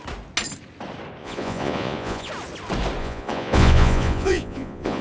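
Action-film gunfire: a sharp shot about half a second in, then a dense stretch of shots and noise, and two heavy booms, the loudest about four seconds in.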